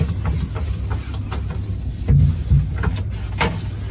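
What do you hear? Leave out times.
A rag being wiped around the inside of a stainless steel sink, with a low steady rumble and a few sharp knocks.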